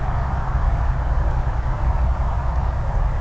Moorlinse, Berlin Buch - near the pond, ambience
03:19 Moorlinse, Berlin Buch